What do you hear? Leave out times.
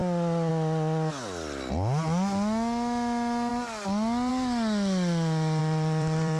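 Stihl two-stroke chainsaw revving up and running at full throttle as it cuts into the tree's wood, its pitch sagging slightly under load.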